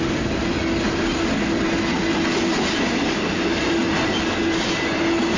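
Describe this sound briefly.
CSX double-stack intermodal freight train's container well cars rolling past close by: a loud, steady rumble and rattle of wheels on rail with a steady low tone.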